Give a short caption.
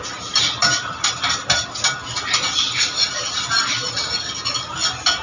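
A spatula stirring and scraping in a frying pan with many irregular clinks, over a light sizzle of ginger sautéing in oil.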